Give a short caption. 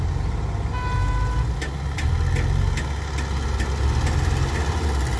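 Diesel engines of a tracked excavator and a dump truck running steadily at a dig site, with a couple of sharp knocks.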